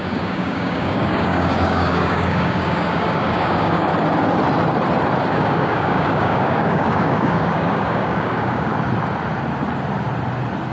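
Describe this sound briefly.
Road traffic: motor vehicles running past on a city street.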